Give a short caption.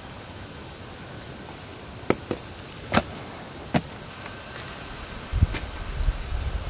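Steady high-pitched chirring of night insects. Scattered sharp clicks and knocks come over it.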